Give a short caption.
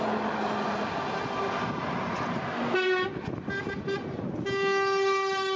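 Lorry air horns blowing long, held blasts over diesel engines and tyre noise as trucks drive past.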